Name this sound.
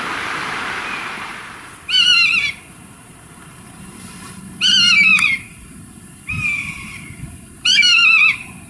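buzzard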